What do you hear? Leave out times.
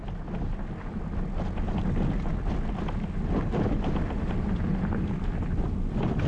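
Wind buffeting a handlebar-mounted camera's microphone as a loaded bikepacking bike rolls along a dirt trail.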